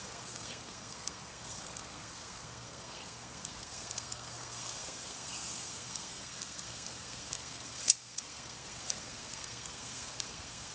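Quail sizzling on a cast-iron grill grate over a wood charcoal fire, with a steady hiss and scattered small crackles and pops. There is one sharp, louder click about seven and a half seconds in.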